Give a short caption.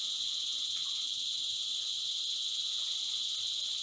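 Chorus of cicadas singing together as one loud, steady, high-pitched drone without a break.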